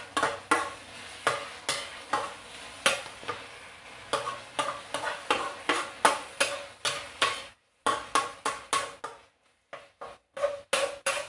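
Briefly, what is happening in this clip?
Metal turner scraping and stirring tuna frying in a pan.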